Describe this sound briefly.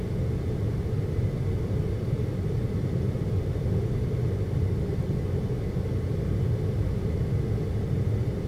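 GoldStar window air conditioner running with a steady low hum and the rush of its fan, unchanging throughout.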